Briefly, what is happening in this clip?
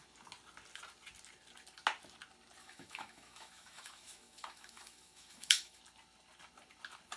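Small dog gnawing and crunching on a dried salmon-skin chew, a scatter of small crackles and clicks with a few sharper snaps.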